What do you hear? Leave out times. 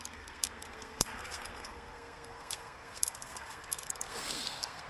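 Metal climbing carabiners and gear clinking and jangling in short, scattered clicks as they are handled at a bolted anchor, over a low steady rumble.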